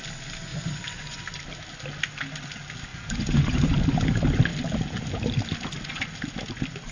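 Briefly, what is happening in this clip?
Underwater sound picked up through a camera housing: two long stretches of low bubbling, gurgling rumble.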